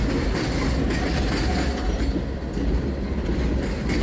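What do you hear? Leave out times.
Freight train of tank cars and covered hopper cars rolling past close by: a steady deep rumble of wheels on rail, with frequent clicks and clacks as the wheels cross rail joints.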